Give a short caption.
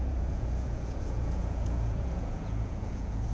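Steady low rumble of vehicle traffic, with a few faint clicks.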